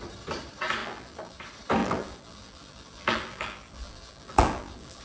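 Kitchen clatter: a series of sharp knocks and clicks, about seven in all, the loudest about four seconds in.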